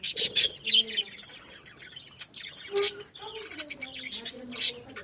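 A flock of budgerigars chirping and chattering: a dense, continuous run of short, high chirps.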